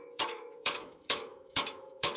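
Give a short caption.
Steel hammer striking a Morris seeder tine's pivot pin, driving out a stubborn pin.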